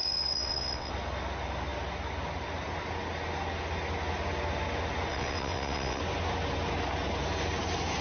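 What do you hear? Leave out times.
Diesel train pulling into a platform and stopping. A low engine drone runs throughout.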